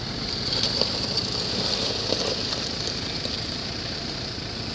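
Off-road SUV engine running, a steady low rumble heard from inside a car's cabin, with a few faint ticks.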